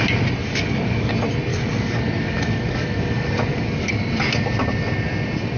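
Light scattered clicks and knocks of hands and a wrench working a serpentine belt off the AC compressor pulley, over a steady low hum.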